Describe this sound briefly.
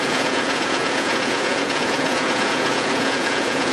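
Enco No. 30 mill-drill running steadily at its fast belt speed, its motor and belt drive giving a loud, even whine with several held tones, while a center drill is fed into a small banjo bolt.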